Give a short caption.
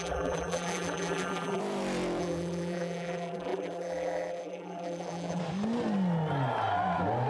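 Rally car engines at full throttle on a tarmac stage: first a car passes with its engine note falling away.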